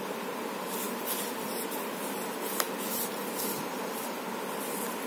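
Tarot cards being fanned and slid through the hands: soft scraping of card on card in short strokes, with one small tick about two and a half seconds in, over a steady background hiss.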